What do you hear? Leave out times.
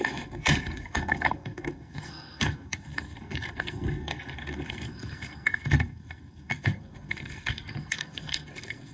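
Light, irregular clicks and scrapes of plastic parts being handled as a yellow TT gear motor is worked into its plastic bracket and its shaft lined up.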